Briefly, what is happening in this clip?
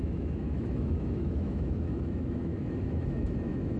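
Jet airliner at takeoff heard from inside the cabin: the underwing turbofan engines at takeoff power, a loud, steady, deep rumble with rushing noise as the plane rolls down the runway and climbs away.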